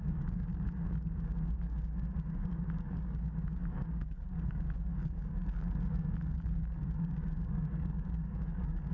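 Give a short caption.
Wind rushing over an action camera's microphone on a road bike at race speed, about 35 km/h, heard as a loud, steady low rumble.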